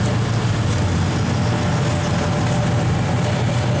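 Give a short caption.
Twin-section 2TE10M diesel locomotive passing close, its 10D100 two-stroke opposed-piston diesel engines running with a steady deep drone.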